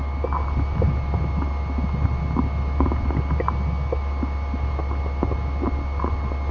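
Underwater river ambience over a gravel bed: a steady low rumble with a faint constant high whine, and irregular soft clicks and knocks.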